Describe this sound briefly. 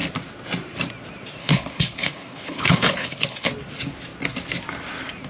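Irregular sharp clicks and knocks of a plastic work-light stand being handled as the light is pressed into it and its small clips are worked into place.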